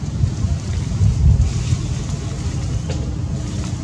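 Low, steady rumble of wind buffeting the microphone, swelling briefly about one and a half seconds in, with a single faint click near the end.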